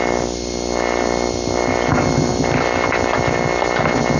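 Steady electrical mains hum with a dense buzz of overtones, broken by irregular crackles and clicks that come more often in the second half.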